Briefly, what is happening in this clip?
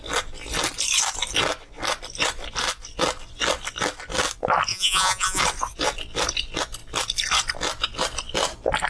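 Close-miked crunching and chewing of ice with pomegranate seeds frozen in it: a dense, continuous run of sharp cracks and crunches, with a few louder bites along the way.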